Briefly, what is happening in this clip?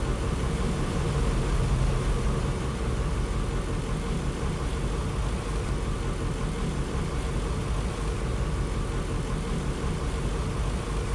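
A large engine idling steadily: an even low rumble with a constant hum over it.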